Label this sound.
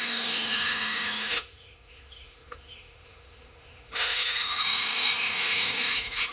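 cut-off tool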